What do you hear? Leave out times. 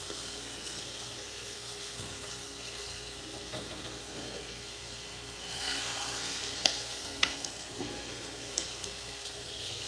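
Cooking sounds: a steady sizzle of food frying for the first two-thirds.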